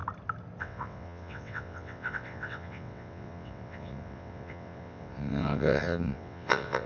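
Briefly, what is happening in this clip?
Tea poured from a clay gaiwan into a glass pitcher.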